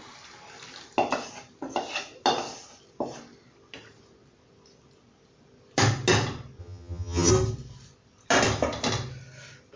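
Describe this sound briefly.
Cookware clattering.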